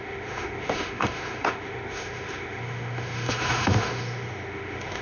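Handling noise: a few light taps and clicks, the loudest a knock about three and a half seconds in, over a faint steady low hum.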